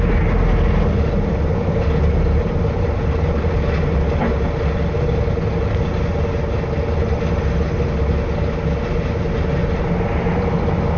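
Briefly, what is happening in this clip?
Volvo B7R bus under way, heard from inside.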